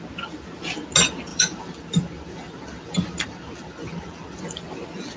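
A few light clicks of an eating utensil against a plate, about five over two seconds, the first the loudest, amid otherwise quiet room tone.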